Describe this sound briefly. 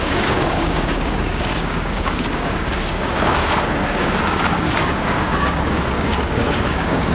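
Wind rumbling on the camera microphone over steady outdoor street noise, while a small car drives past and away up the dirt road.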